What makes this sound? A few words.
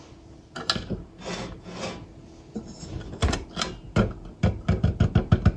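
toy steam engine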